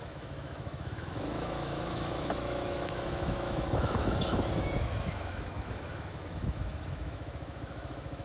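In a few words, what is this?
motorcycle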